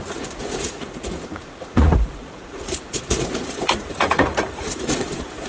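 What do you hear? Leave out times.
Glass mason jars clinking and knocking as they are picked up and set down on shelves: a run of sharp clicks at uneven intervals.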